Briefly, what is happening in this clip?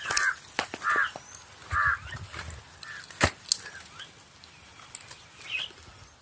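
Scattered wet squelches, clicks and taps of bare hands scooping masala-coated chicken and packing it into a banana-leaf-lined hollowed watermelon, with a handful of short bird-like calls and a steady high hiss behind.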